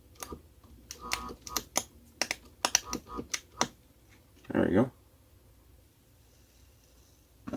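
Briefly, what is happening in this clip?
Electric sparks snapping and crackling as the fan's two bare power wires are touched together and shorted, arcing in irregular runs of sharp clicks with a faint buzz behind some of them.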